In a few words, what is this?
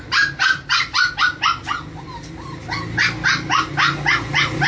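dog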